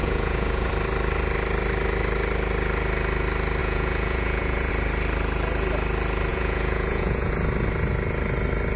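Fishing boat's engine running steadily at a constant speed, with an even, knocking mechanical tone.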